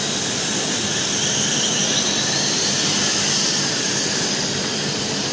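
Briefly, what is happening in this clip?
Night Lions Tech N227 toy quadcopter's small motors and propellers whining and hissing steadily in flight.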